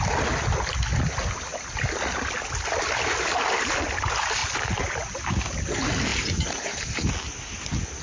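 Footsteps wading through shallow seawater, the water splashing and sloshing with each step, with wind rumbling on the microphone. The splashing thins out near the end as the walkers step out onto sand.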